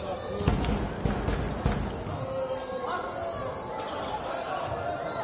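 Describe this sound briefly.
Live game sound of indoor basketball: the ball bouncing on the hardwood court amid players' calls and spectators' voices echoing in the hall.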